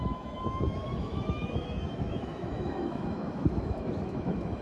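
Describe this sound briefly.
Alstom Citadis 305 electric tram passing close by. Its traction drive whines.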